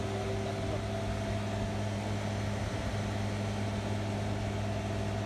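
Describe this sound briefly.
Milk vat refrigeration unit's R404A compressors running: a steady machine hum with a few held tones.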